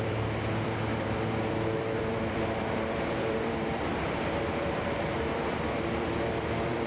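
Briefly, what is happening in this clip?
Large wind-wave tank running at high wind: the wind fan's steady roar, with several low humming tones that shift a little in pitch, over the rush of wind-driven spray and waves.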